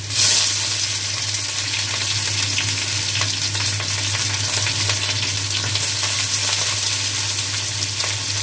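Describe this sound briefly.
Sliced onions frying in hot oil in a steel kadai, with a steady sizzle, stirred now and then with a metal spatula.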